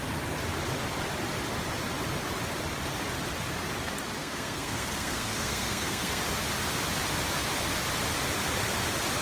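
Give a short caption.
Waterfall rushing over rock.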